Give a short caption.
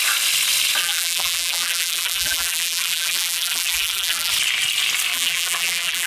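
A whole rohu fish sizzling steadily in hot oil on a large flat griddle (tawa), with occasional scrapes and taps of a metal spatula against the griddle.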